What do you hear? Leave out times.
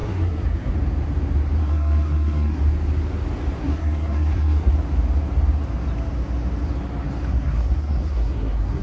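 Steady low rumble of road traffic on a nearby bridge, rising and falling slightly, with a faint steady hum.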